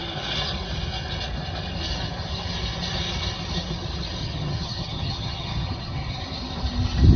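Steady rumble and hiss of a train running along the track, heard from on board a moving carriage. There is one heavy knock near the end.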